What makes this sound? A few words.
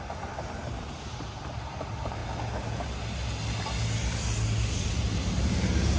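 motorcade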